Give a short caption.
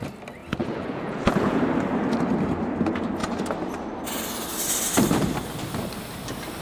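Chain-reaction contraption at work: scattered sharp clicks and knocks.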